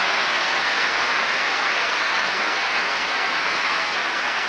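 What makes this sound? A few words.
audience applause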